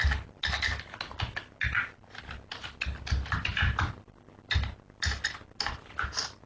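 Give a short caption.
Typing on a computer keyboard: sharp keystrokes in quick, irregular runs with short pauses between them.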